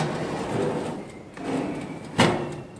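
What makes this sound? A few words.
baking tins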